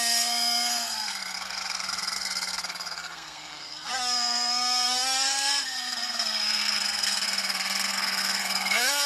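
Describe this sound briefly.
Carson Specter 1:8 RC car's small glow-fuel two-stroke nitro engine running at high revs while driving, its buzzing pitch rising and falling many times as the throttle is opened and closed.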